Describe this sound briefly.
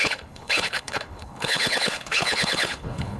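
Electric gel ball blaster firing.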